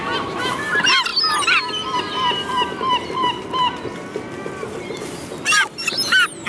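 Young gulls calling: a run of short, repeated calls, with louder calls about one and a half seconds in and again about five and a half and six and a half seconds in.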